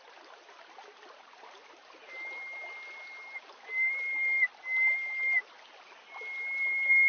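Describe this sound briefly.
Greater hoopoe-lark singing: clear piping whistles in two phrases.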